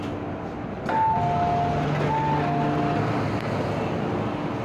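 MTR M-Train's doors opening: a sudden clunk about a second in as they release, then the two-tone door chime (a high note, then a lower one) sounding twice, over the carriage's steady hum.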